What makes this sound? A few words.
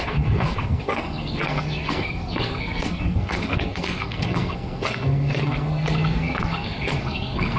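footsteps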